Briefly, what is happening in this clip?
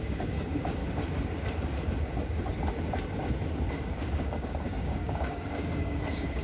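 Passenger coaches of an express train running past at speed: a steady rumble of steel wheels on rail, dense with clicking from the wheels over the track, and a thin high whine from the wheels at times.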